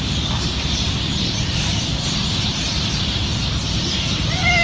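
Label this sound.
cat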